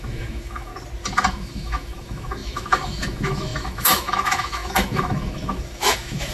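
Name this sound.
ratcheting wrench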